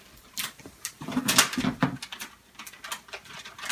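Gift wrapping paper crinkling and tearing as a present is unwrapped, in quick irregular crackles, loudest about one and a half seconds in.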